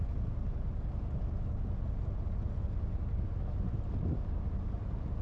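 Boat engine running with a steady low drone, with wind buffeting the microphone.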